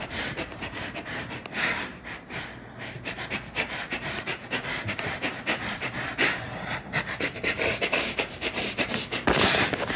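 A person's breathing close to the microphone, with short scuffs and handling clicks as the phone is carried over a tiled floor, and one sharp knock about nine and a half seconds in.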